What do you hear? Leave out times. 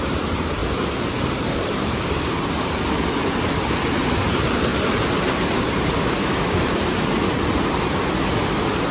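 Steady rushing of a waterfall and its stream.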